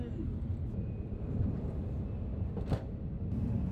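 Steady low rumble of a Shinkansen bullet train running, heard from inside its lavatory compartment, with one sharp click about three seconds in.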